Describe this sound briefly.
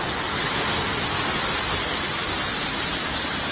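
Heavy storm surf from a hurricane breaking and washing over a rock jetty.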